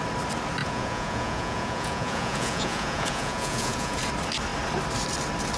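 Steady hum of rework bench equipment with a faint constant whine, and a few light clicks and taps of a soldering iron and desoldering wick being handled and set down. The sharpest tap comes about four and a half seconds in.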